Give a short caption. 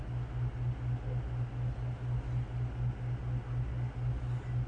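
A cruising boat's engine running steadily underway, heard on board as a loud, low pulsing drone.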